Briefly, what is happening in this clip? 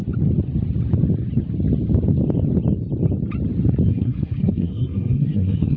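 Wind buffeting the microphone: a loud, rough low rumble with no break.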